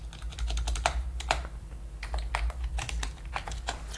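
Computer keyboard being typed on: a run of irregular key clicks as a short terminal command is entered.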